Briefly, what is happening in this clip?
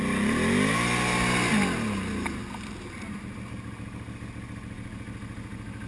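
Single-cylinder ATV engines revving, their pitch rising and falling as the quads ride through mud.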